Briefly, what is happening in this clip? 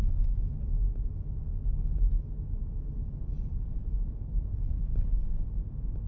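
Steady low road and tyre rumble inside the cabin of a Toyota Alphard Hybrid minivan on the move, with no squeak or rattle from the door: the door noise has been cured with silicone spray.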